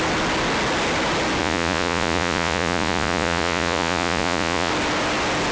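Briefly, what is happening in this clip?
Yamaha YZF-R1 sport bike at road speed, heavy wind rushing over the on-board microphone, with the inline-four engine's note faintly underneath, drifting up and down as the revs change.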